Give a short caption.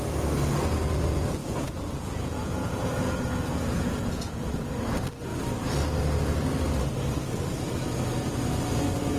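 Volvo Olympian double-decker bus under way, heard from a passenger seat: a low engine drone that swells and eases several times as the bus pulls and changes gear.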